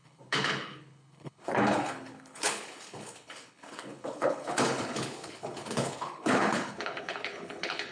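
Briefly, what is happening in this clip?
Metal clanks and knocks from a combination jointer-planer being converted from jointing to planing.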